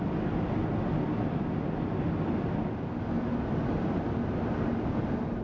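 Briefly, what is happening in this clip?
Steady cabin noise of an Airbus A350-1000 airliner at cruise altitude: the constant rush of airflow and engine noise through the fuselage.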